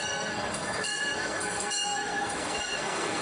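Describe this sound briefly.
MARC HHP-8 electric locomotive and its commuter train approaching and passing close by, growing steadily louder.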